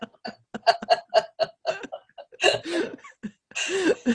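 A woman laughing: a quick run of short 'ha' bursts, then a few longer breathy laughs.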